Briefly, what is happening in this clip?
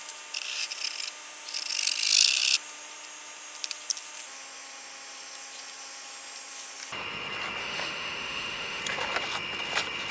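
Makeup being rubbed on.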